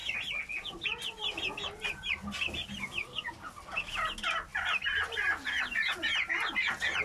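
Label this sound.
chicken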